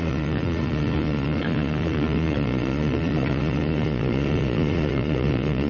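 A steady low hum made of several fixed tones, with two faint light clicks, one just under two seconds in and one about halfway through.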